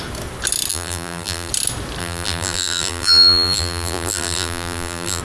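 Socket ratchet clicking in short spurts and metal clinking as 15 mm cylinder head bolts are loosened the rest of the way. One clink a little past the middle rings briefly.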